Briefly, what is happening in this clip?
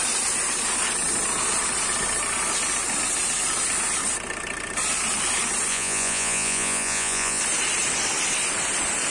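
Freshly rebuilt turbodiesel engine of a Tata Telcoline pickup running steadily.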